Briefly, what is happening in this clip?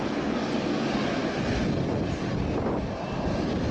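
Boeing 777-200LR's twin GE90 turbofan engines running at high power on the runway: a steady rush of jet noise.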